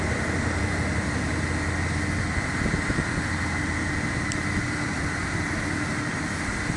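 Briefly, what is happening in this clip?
SNCF X 2400 'Picasso' diesel railcar X2403 pulling away with its engine running.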